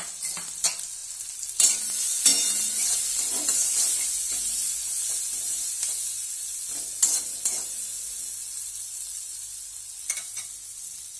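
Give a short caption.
Chopped onion, green chilli and turmeric sizzling in hot oil in an aluminium kadai, with a metal spatula scraping against the pan as it stirs them.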